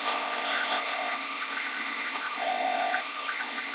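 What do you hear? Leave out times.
Sharp vertical milling machine's end mill cutting a steel clamp blank: a steady spindle whine with the hiss of the cut.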